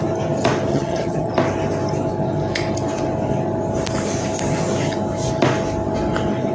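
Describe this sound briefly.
Chocolate bar wrapper crinkling and rustling in the hands.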